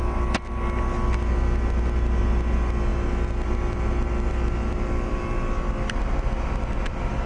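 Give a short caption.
2003 Rheem Classic 1.5-ton heat pump's outdoor unit running in heat mode: compressor and condenser fan making a steady low hum with several steady tones.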